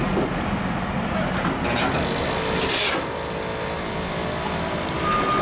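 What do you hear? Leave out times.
Truck engine running.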